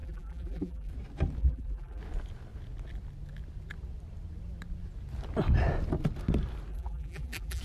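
Gear being handled in a plastic kayak: scattered light clicks and knocks, with two louder thumps about five and a half and six and a half seconds in.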